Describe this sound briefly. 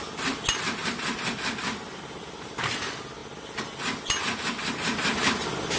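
Twin-head semi-automatic carton stitcher running.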